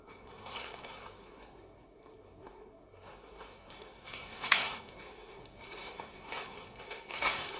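Bubble wrap crinkling and rustling as it is handled and cut open with scissors, with a few sharper snips and crackles, the loudest about four and a half seconds in.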